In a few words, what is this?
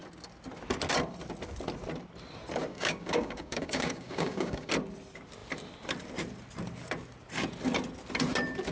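ladder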